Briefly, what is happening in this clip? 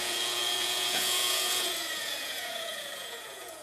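AmazonBasics 12-sheet cross-cut paper shredder motor running on a 20-sheet stack, well over its 12-sheet maximum, with its overload light lit.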